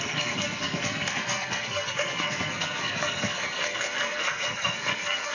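Cacerolazo: many pots and pans being banged at once from many homes in protest, merging into a dense, steady metallic clatter.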